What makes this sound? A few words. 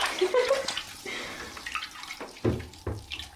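bath splashing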